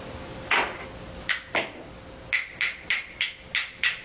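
A run of sharp clicks from small plastic Play-Doh toys being tapped and clicked: a single click, a pair, then a steady run of about three a second.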